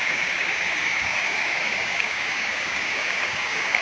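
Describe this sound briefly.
Steady rushing of a stream, an even hiss that doesn't change, with one brief tick late on.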